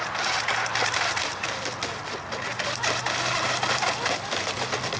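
Radio-controlled speedboat running fast across the water, its motor heard as a steady, crackly mechanical buzz.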